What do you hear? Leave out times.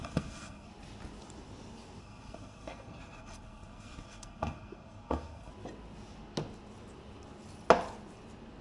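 Irregular knocks and taps of sushi preparation, a knife and utensils against a cutting board, over steady low background noise.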